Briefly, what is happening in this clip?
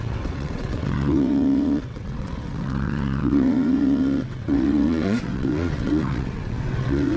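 Motorcycle engine revving up and down over and over, its pitch climbing and falling as it runs hard through the throttle, over a steady rushing noise.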